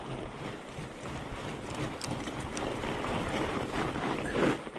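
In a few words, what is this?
bicycle tyres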